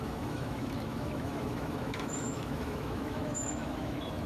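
Steady low rumble of street traffic, with a couple of brief high squeals near the middle.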